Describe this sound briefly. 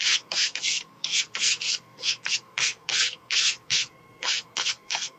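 Foam paint applicator scrubbed back and forth over tissue paper on a paper sheet, spreading white paint.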